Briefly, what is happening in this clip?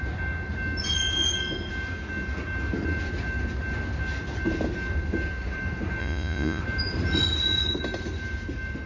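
Freight train of open-top hopper cars rolling past, its wheels on the rails making a steady low rumble, with a continuous high squeal of wheels throughout and a few brief sharper squeaks.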